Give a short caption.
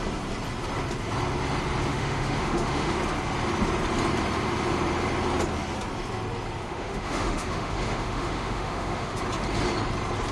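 Caterpillar 3406 inline-six diesel of a 1994 Ford L9000 truck running as the truck drives along. The engine note swells and dips a little as it goes.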